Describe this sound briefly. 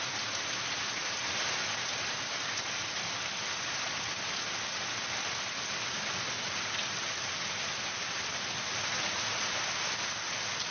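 Heavy rain falling steadily on a flooded yard, a continuous even hiss of drops hitting standing water.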